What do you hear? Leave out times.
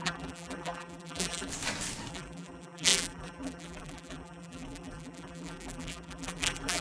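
Wrapping paper and a gift bag rustling and crinkling in irregular handfuls as a present is unwrapped.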